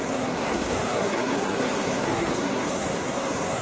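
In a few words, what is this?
ambient noise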